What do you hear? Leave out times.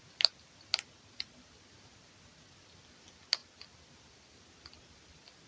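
Baby striped skunk biting and crunching at hard dry kibble. It gives about ten faint, sharp clicks at irregular intervals.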